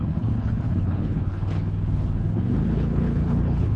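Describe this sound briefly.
Can-Am Maverick side-by-side's engine running under load off-road, its pitch dipping and climbing several times as the throttle is eased and opened.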